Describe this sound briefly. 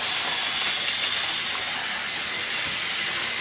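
Steady hissing noise.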